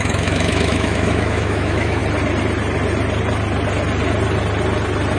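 Solis Yanmar 4WD tractor's diesel engine running steadily under load while it pulls a three-bottom reversible mouldboard plough through hard soil.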